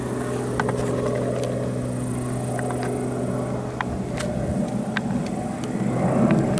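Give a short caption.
Light helicopter flying past overhead: a steady drone of engine and rotor with a low hum.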